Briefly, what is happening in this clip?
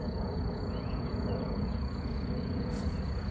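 An insect trilling at one steady high pitch over a low, even outdoor background hiss.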